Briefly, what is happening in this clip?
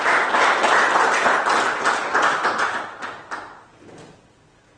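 Audience applauding.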